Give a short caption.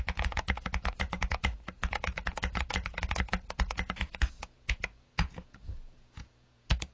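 Typing on a Redragon K617 mechanical keyboard with Redragon Red linear switches and SA-profile keycaps.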